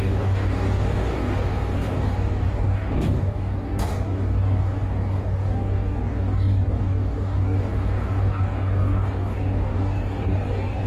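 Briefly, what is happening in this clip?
Inside a Toei 5500 series subway car pulling away from a station: after a steady low hum and a couple of knocks.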